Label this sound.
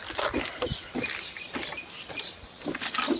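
footsteps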